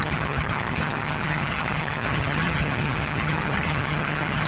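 Steady rumbling, crackling riding noise of a Specialized Turbo Levo e-bike climbing a rough gravel 4WD track, picked up by a helmet-mounted camera.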